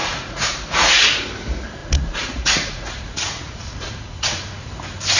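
Handling noise of a handheld phone camera being moved in for a close-up: soft rustling swishes and small knocks, with a low bump about two seconds in.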